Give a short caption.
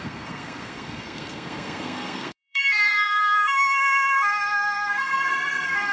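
German two-tone fire-engine siren (Martinshorn) alternating steadily between a high and a low note.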